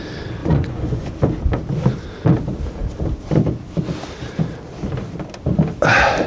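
Scattered soft rustling and light knocks of someone handling shoes and bedding in the back of a truck-bed camper, with a sharp click near two and a half seconds in and a louder rustle about five and a half seconds in.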